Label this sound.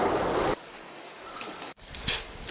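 water; knife chopping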